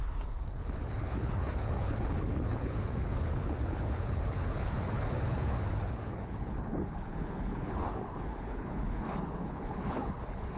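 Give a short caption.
Porsche Boxster driven on the open road with the roof down: loud, steady wind rush over the microphone with engine and tyre noise underneath.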